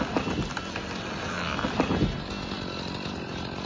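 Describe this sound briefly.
Chainsaw running steadily while a felled standing-dead ash tree comes down.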